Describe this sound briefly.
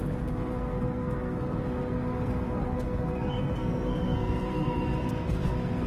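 Car cabin noise while driving.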